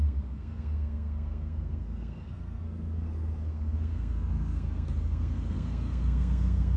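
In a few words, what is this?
rumble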